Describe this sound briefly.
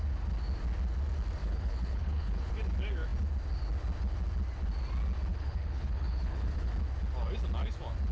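Wind buffeting the microphone by a river: a loud, steady low rumble.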